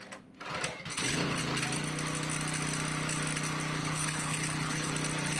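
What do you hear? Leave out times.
Simpson gas pressure washer's engine being started: a few short strokes.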